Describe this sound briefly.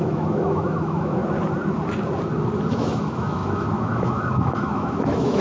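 A siren wailing, its pitch rising and falling continuously.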